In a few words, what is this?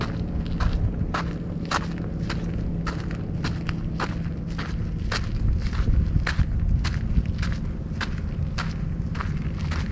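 footsteps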